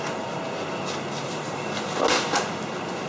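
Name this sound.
MIG welder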